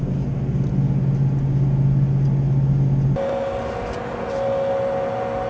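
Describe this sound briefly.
Steady low hum of running machinery.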